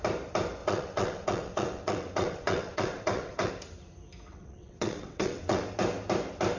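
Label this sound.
hammer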